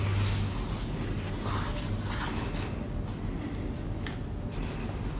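Pages of a paperback book being turned by hand: faint, soft paper rustles, with a light tick about four seconds in.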